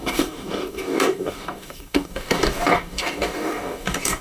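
Handling noises at a sewing machine that has stopped: a few short clicks and rustles of fabric and thread as the sewn cloth is drawn out from under the presser foot and the threads pulled free.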